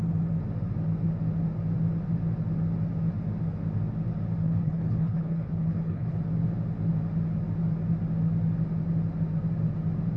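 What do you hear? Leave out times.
John Deere tractor's diesel engine running steadily, heard from inside the cab.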